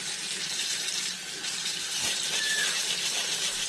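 A plastic dish brush scrubbing a wet cut-glass lamp shade in a ceramic sink, with water running in the background and a brief squeak a little under three seconds in.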